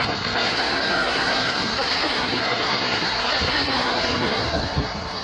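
Kintetsu express train of 2800-series and 2430-series electric cars passing close by at speed: a loud, steady rush of wheels on rail with a faint whine that drops slightly in pitch. A few sharp rail clicks come near the end as the sound eases and the train recedes.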